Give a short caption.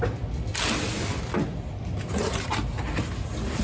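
Handling noise from a cardboard product box being opened: scattered rustles and light knocks as the flaps are folded back.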